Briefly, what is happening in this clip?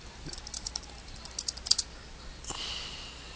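Computer keyboard typing and mouse clicks, faint and in scattered clusters of keystrokes.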